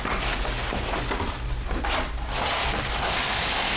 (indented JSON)
{
  "title": "Mladinska, Maribor, Slovenia - several meters long paper with typed words",
  "date": "2013-06-05 09:26:00",
  "description": "pulling paper with 18 textual fragments out of typewriter\npart of ”Sitting by the window, on a white chair. Karl Liebknecht Straße 11, Berlin”\nroom, sounds of paper",
  "latitude": "46.56",
  "longitude": "15.65",
  "altitude": "285",
  "timezone": "Europe/Ljubljana"
}